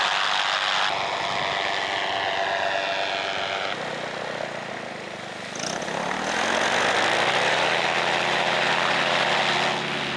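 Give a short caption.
Paramotor engines with their propellers, throttled up for takeoff.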